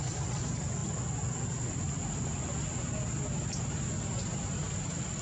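Forest insects calling in one steady, high-pitched drone, over a low rumble.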